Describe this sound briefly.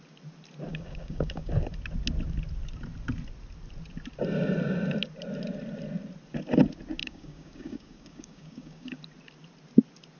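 Underwater sound of a snorkeler breathing through a snorkel tube.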